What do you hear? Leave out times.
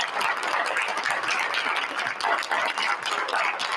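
Audience applauding without a break, a long, steady ovation.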